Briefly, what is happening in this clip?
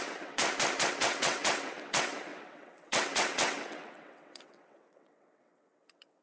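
An AR-15 rifle fired semi-automatically, around thirty shots, each with an echoing tail. Evenly spaced single shots come first.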